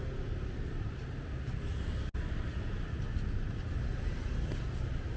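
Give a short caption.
Busy street traffic: a steady rumble of passing cars and motorbikes.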